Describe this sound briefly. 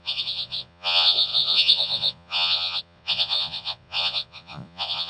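Sixteen-day-old Japanese tit nestlings in a nest box calling without pause.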